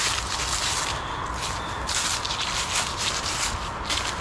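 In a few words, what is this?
footsteps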